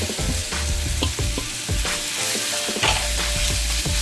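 Cornstarch-coated chicken pieces sizzling in hot oil in a non-stick frying pan. Metal tongs click and tap against the pan several times as the pieces are laid in and moved about.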